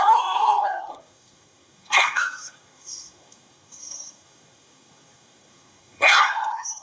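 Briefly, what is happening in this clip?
Dog barking in separate bursts, about six barks in all. The first is a long, howling bark that falls in pitch.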